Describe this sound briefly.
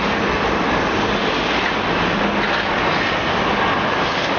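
Steady machinery noise from a running charcoal carbonization plant: an even roar with a faint low hum underneath and no distinct strokes.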